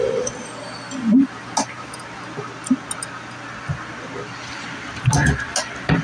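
Handling noise at a heat press: scattered clicks and a few knocks as the phone and the shirt are moved about, the loudest knock about one and a half seconds in and a cluster of knocks near the end, over a faint low steady hum.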